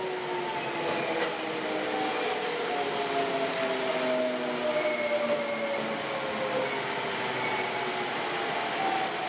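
Hitachi GTO-VVVF inverter and traction motors of a Kintetsu 1259 series train whining as it runs. The several whining tones slide slowly down in pitch as the train slows, typical of electric braking.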